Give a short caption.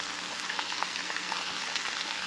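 Small batch of battered burbot pieces flash-frying in hot oil: a steady sizzle with fine crackling throughout.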